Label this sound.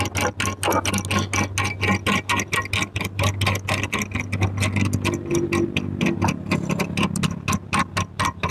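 plastic nut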